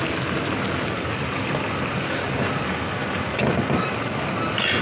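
Braise simmering in a pan over a gas burner: a steady hiss, with a couple of soft knocks a bit past halfway and two sharp clicks near the end.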